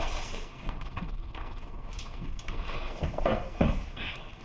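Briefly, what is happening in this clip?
Handling noise: scattered knocks, clicks and clatter as objects are moved about and a homemade 12-volt power supply box is set on a wooden table and its cables handled.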